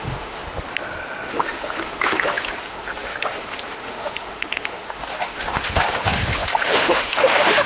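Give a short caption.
Dog paddling through a shallow river, water splashing and sloshing around it.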